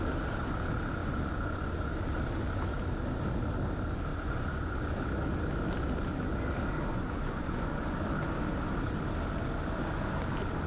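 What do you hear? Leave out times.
Steady engine and road noise of a vehicle being driven slowly along a paved road, an even low rumble with no breaks.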